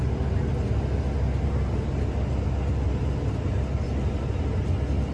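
New Holland combine running steadily while harvesting wheat, heard from inside the cab: a constant, mostly low sound of engine and threshing machinery.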